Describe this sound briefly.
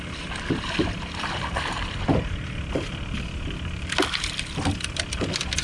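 A hooked speckled trout splashing at the surface beside the boat as it is reeled in.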